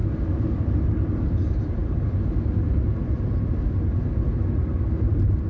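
Steady low rumble of a car's road and engine noise, heard from inside the cabin while driving at highway speed.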